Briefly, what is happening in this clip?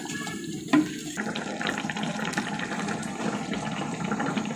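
Fish and tomato-egg sauce in a metal wok, being ladled and simmering.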